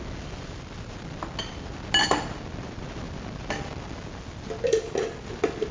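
A ceramic bowl clinking against a glass food-chopper bowl with a short ringing note about one and a half seconds in, among lighter clicks. Several quick knocks and taps follow near the end as the glass chopper bowl and its lid are handled.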